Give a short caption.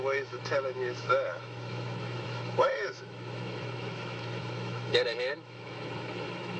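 Motor cruiser's engines running with a steady low drone.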